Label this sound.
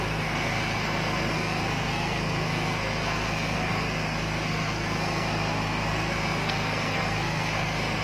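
mechanical hum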